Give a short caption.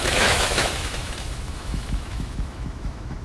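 Handheld camcorder outdoors: wind rumbling on the microphone.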